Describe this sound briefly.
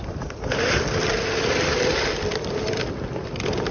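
Homemade go-kart rolling on rough asphalt, its tyres giving a steady rumbling road noise. Over it runs a faint, wavering grinding tone from the rear brake caliper scraping the disc, as the caliper is set slightly out of line and drags.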